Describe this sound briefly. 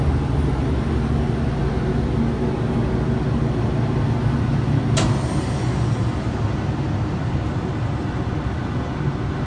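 Steady low rumble inside a moving Ferris wheel gondola as it travels round.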